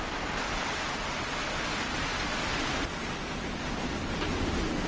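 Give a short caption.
Storm at sea heard from inside a sailing yacht's enclosed cockpit: a steady, loud rush of gale-force wind, heavy rain and waves around the boat.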